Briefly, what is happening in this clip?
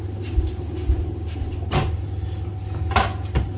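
Kitchen food-prep handling sounds: scattered clicks, knocks and clatter of food and dishes set down on metal trays and the counter.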